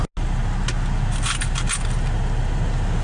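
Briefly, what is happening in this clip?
Car engine running, heard from inside the cabin as a steady low rumble.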